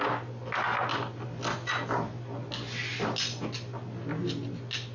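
Small plastic kit parts clicking and knocking against a hard plastic storage case as they are handled, a quick series of light knocks with a short scrape about three seconds in.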